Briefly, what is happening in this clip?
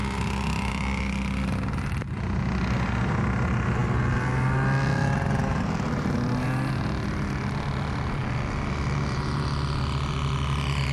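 Several vintage two-stroke snowmobiles on wheel kits running past one after another, their engines buzzing and overlapping, with the pitch sliding as each one goes by.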